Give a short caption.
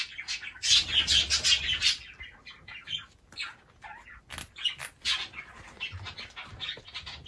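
Young cockatiels moving about on sand and shells: scattered scratchy rustles and clicks.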